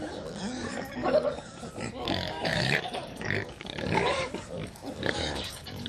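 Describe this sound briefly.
Several pigs grunting irregularly as they root and eat in mud.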